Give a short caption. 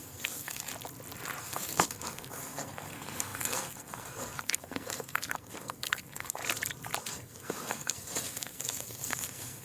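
Dry clay chunks crumbling and squeezing between wet hands, with gritty crumbs dropping and splashing into a basin of muddy water.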